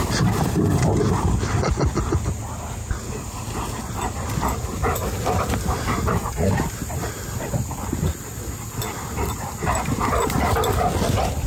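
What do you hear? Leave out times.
Akitas playing rough and chasing each other on grass.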